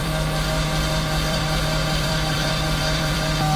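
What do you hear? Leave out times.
Tormach 1100MX CNC mill spindle turning a 3/8-inch five-flute end mill at 9000 RPM, cutting a metal block under flood coolant: a steady machining whine over a low hum.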